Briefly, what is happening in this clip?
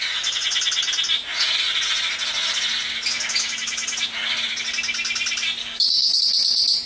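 Male Chiroxiphia manakins calling during their cooperative display.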